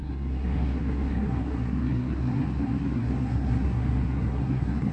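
Alsthom diesel-electric locomotive, still on its original engine, running as it approaches. Its low engine drone grows louder about a second in and then holds steady.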